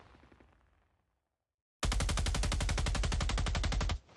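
Assault rifle firing on full auto. The echo of a short burst dies away, then about two seconds in comes a rapid burst of about two seconds that cuts off sharply and leaves an echoing tail.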